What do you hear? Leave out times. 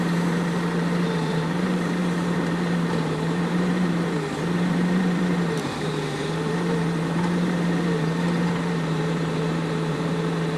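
Crawler excavator's diesel engine running steadily with a loud, even hum.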